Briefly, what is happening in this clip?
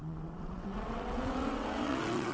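5.3-litre LS V8 in a BMW E36, breathing through homemade tri-Y-style headers, accelerating hard with the pitch climbing and dropping at each gear change.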